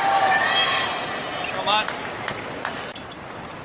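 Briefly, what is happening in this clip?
A tennis rally with sharp pops of racket strings hitting the ball.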